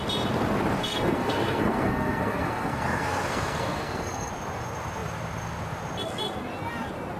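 Cars passing on a busy road with short car-horn toots: quick runs of beeps near the start, again around a second in and near the end, and a longer held tone in the middle, over a steady rush of traffic.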